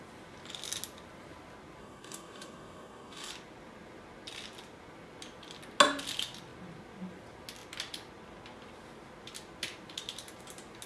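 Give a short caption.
Ratchet wrench and socket working bolts on a cast-iron 1958 Lincoln 430 engine block.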